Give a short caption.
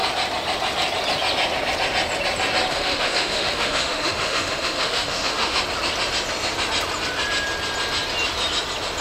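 Train running along the rails.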